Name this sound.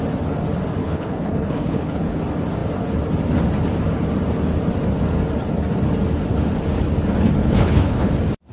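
bus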